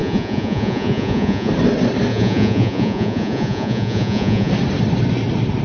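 Indian Railways express coaches passing at speed: a steady rumble of wheels on rail with a clickety-clack over the rail joints, easing a little near the end as the rear of the train goes by.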